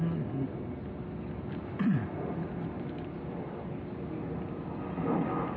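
A steady engine hum that grows louder from about five seconds in. One short, loud sound falling in pitch comes about one and a half seconds in.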